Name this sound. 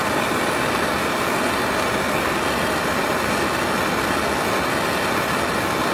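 gas torch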